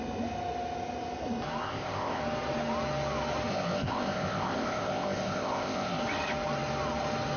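QIDI Tech Q1 Pro 3D printer running a print: a steady fan whir with constant hums under it. From about one and a half seconds in, the stepper motors whine in repeated rising-and-falling pitches, roughly one sweep a second, as the print head traces the round part.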